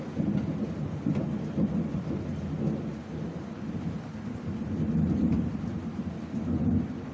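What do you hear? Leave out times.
Thunderstorm.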